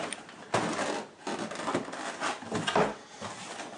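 Cardboard box and packaging being handled: rustling and scraping of the flaps and card inserts, with a sharp knock about three seconds in.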